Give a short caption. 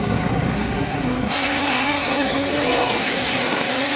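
Loud, steady power-tool or engine noise.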